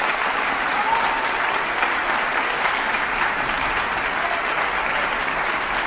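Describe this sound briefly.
Crowd applauding.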